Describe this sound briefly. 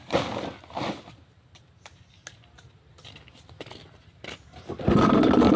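Rustling and scraping handling noises: a few short scrapes early.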